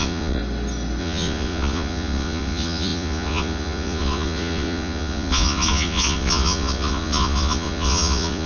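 Light clicks and rustles of a chainsaw kit's parts and packaging being handled, most of them about five and a half to six and a half seconds in, over a steady low hum.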